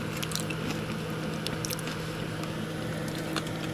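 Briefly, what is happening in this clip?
Tortilla chips being bitten and chewed.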